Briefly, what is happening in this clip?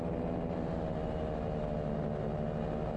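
Paramotor engine and propeller running steadily in flight.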